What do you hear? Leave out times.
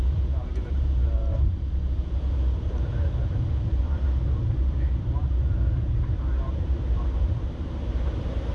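Steady, loud low rumble of airflow and engine noise inside an Airbus airliner's cockpit during the approach to landing.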